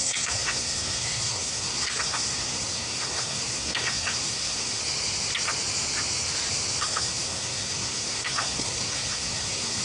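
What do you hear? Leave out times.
Steady, high-pitched chorus of insects chirping in summer countryside.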